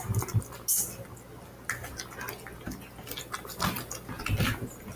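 Cat eating wet food from a dish: irregular wet smacks and chewing clicks, with two sharper clicks in the first second.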